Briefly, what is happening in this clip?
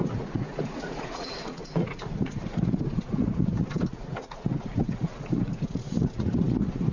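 Wind buffeting the microphone in a steady low rumble with irregular gusts, over the wash of a boat moving through choppy sea.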